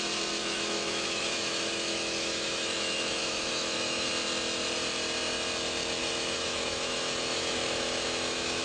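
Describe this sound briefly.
HK-0104/B bridge saw's water-cooled circular blade cutting steadily through a stone slab, a continuous high-pitched grinding that holds an even level throughout.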